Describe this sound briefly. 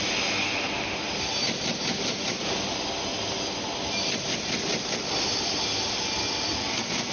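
Automatic corrugated cardboard partition assembly machine running.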